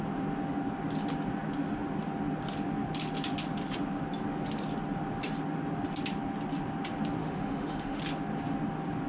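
Aluminium foil crinkling in short, scattered crackles as it is pressed around pepper halves on a baking tray, over a steady low hum.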